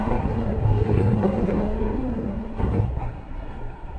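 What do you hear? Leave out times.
Keio 7000 series electric train running, heard from inside the passenger car: a dense rumble of wheels on rail with scattered clicks over the rail joints.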